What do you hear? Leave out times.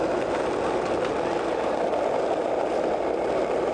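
Skateboard wheels rolling on rough asphalt.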